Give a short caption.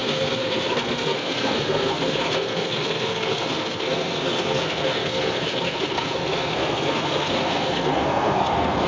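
Excavator-mounted RODO RD7 hydraulic drum cutter milling asphalt: a loud, steady grinding rattle over the Volvo excavator's running engine and hydraulics, with a steady hum.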